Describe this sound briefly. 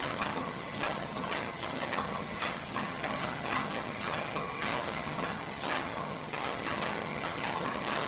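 Industrial rotating-plate pancake machine running: a steady mechanical clatter of many rapid, irregular clicks and knocks.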